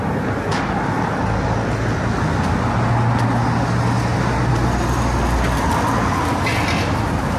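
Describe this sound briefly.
A motor vehicle driving past on the street.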